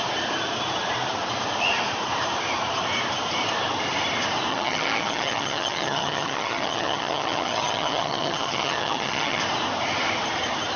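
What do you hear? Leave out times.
Many short bird calls chattering over a steady outdoor hiss.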